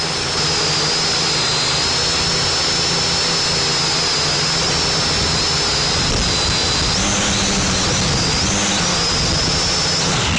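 A small drone's electric motors and propellers running loudly, heard from its own onboard camera: a steady high whine over a rushing noise. The whine shifts in pitch several times from about seven seconds in and dips, then climbs again near the end, as the motor speed changes.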